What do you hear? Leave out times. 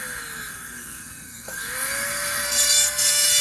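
Dental lab handpiece whining steadily as its bur cuts the occlusal grooves of a carved upper molar, the cutting heard as short, irregular scratchy bursts.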